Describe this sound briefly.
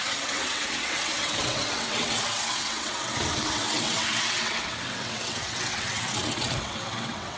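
N scale Atlas EMD E7 model diesel locomotive running on the track: its small electric motor whirring and its wheels running on the rails.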